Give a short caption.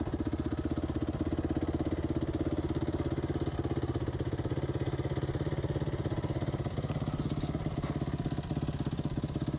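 Dirt bike engine running at low revs, heard close up from a camera mounted on the bike.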